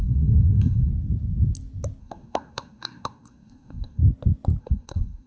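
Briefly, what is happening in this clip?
Close-miked ASMR trigger sounds. A low, soft brushing rumble comes first.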